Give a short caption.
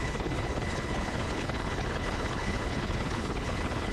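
Helicopter noise heard from inside the cabin through an open door.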